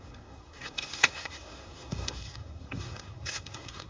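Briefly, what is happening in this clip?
Scattered light clicks, taps and scrapes of a plastic photoelectric beam housing being shifted by hand on its mount.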